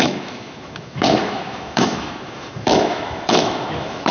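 Padel rally: the ball struck back and forth by rackets and bouncing on the court, six sharp pops each with a brief ringing tail, coming roughly once a second.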